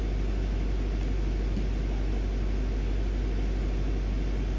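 A steady, loud low rumble with no clear pitch, unchanging throughout, with a faint click about two seconds in.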